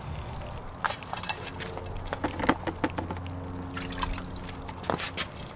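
Live crawfish clicking and scraping against a stainless steel bowl in many short, scattered clicks, over a steady trickle of running water.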